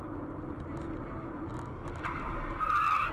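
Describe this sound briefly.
Car road noise heard through a dashcam.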